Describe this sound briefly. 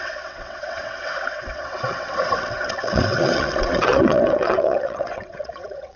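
Swimming pool heard underwater.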